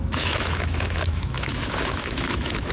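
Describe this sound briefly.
Loose potting soil being scooped and crumbled by hand in a fabric grow bag.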